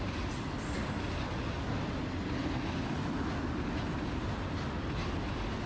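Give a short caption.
Empty autorack cars of a freight train rolling past on the rails.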